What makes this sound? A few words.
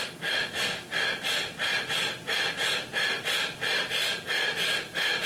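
breathing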